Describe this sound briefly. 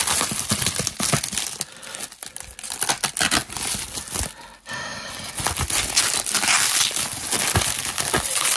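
Thin black plastic wrapping being torn open and crumpled by hand around a cardboard box, in irregular bursts of tearing and crinkling with a few short pauses.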